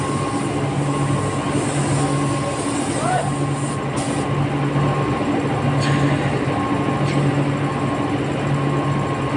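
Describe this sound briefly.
Steady loud hum of factory spray-booth machinery.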